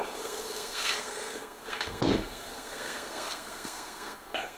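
A sponge rubbing along the edges of an oil-finished oak tabletop, with a single sharp knock about two seconds in.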